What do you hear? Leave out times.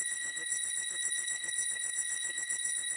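A boy's high-pitched squeal, drawn out unbroken at one unchanging pitch, shrill like an alarm tone.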